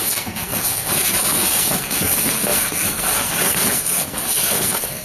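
Plastic protective wrapping rustling and crinkling as hands pull it off a monitor stand part, a continuous run of irregular crackles that grows fainter near the end.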